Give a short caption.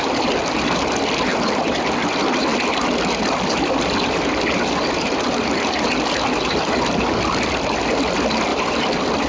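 Steady trickling, flowing water with a fine, fizzy texture, unchanging throughout.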